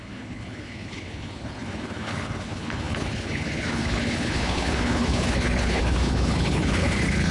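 A road vehicle approaching, its engine drone growing steadily louder.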